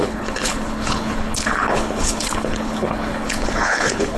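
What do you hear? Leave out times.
Close-miked eating sounds: a string of sharp bites and mouth clicks with chewing and lip sounds, over a steady low hum.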